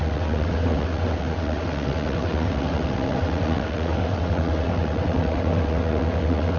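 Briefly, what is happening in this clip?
A moving passenger train heard from inside a coach: a steady low rumble of wheels on the rails with a broad rushing hiss and faint steady hums.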